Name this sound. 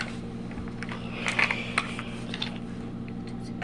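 plastic toy parts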